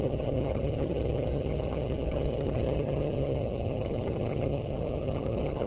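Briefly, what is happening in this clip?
Suzuki V-Strom 650 motorcycle's 645 cc V-twin engine running steadily at low trail speed on a dirt track, with a few brief knocks along the way.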